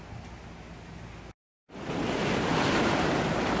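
Tropical-storm wind: a faint rush at first, then, after the sound cuts out briefly about one and a half seconds in, a much louder steady rush of a major storm rolling in.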